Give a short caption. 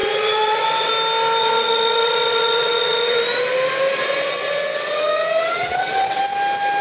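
Compressed-air Tesla turbine with lexan blades whining at very high speed. Its pitch sags, holds.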